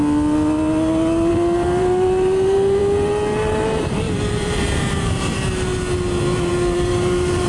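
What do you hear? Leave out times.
Yamaha YZF-R6's 599 cc inline-four engine pulling hard under way, heard onboard with wind rush.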